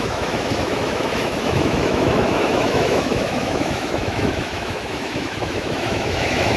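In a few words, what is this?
ocean waves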